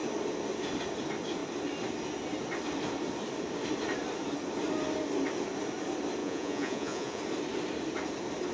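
R68A subway car running through a tunnel: a steady rumble of wheels and car body, with light scattered clicks from the wheels on the track.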